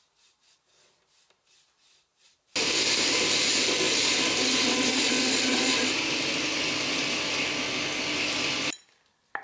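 Belt grinder running with the spring-steel edge of a laminated axe head held against the belt, grinding the final edge after tempering. The grinding lasts about six seconds, starting and stopping abruptly.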